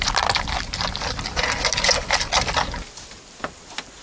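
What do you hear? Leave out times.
Quick, irregular footsteps crunching and rustling over the forest floor, with handling rumble underneath.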